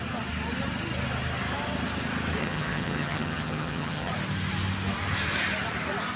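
Indistinct voices of people close by over a steady low rumble.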